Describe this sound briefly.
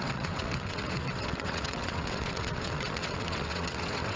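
Mini wedge race car's small engine running hard at racing speed on a dirt oval, heard from the cockpit.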